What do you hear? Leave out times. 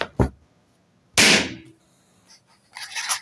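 Latex balloons squeezed by hand until they burst.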